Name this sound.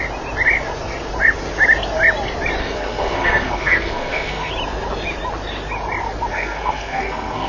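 animal calls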